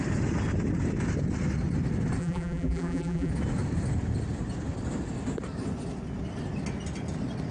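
Airbus A330's jet engines at takeoff thrust, heard from a distance as a low, steady rumble that fades slowly as the airliner climbs away.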